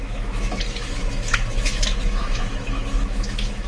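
Bathroom tap running into the sink, with several short splashes as water is scooped up by hand, over a steady low hum.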